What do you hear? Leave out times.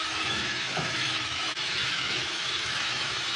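Ryobi 18V cordless drill running steadily, spinning a brush attachment that scrubs the bathtub floor through Comet scouring powder.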